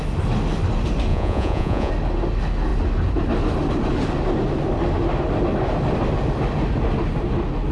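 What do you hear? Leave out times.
Passenger train running, heard from inside a carriage with open windows and door: a loud, steady rumble of the wheels on the rails.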